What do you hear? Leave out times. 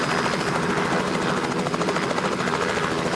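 Robinson R66 turbine helicopter's rotor and turbine engine running at power as it lifts off and flies away.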